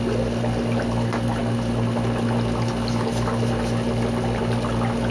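Air bubbles from a SURF4 upflow algae scrubber bubbling steadily through the algae-filled box with its lid lifted off, over a steady low pump hum. The lid normally keeps the scrubber silent.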